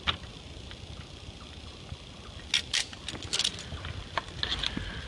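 Handheld tubing installation tool forcing green sap tubing onto a saddle fitting's barbed spout: two sharp clicks a little past two and a half seconds in, then a few lighter clicks as the tool is worked off the fitting.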